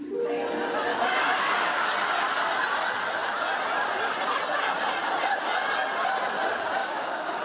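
Studio audience laughing, swelling up about half a second in and carrying on steadily.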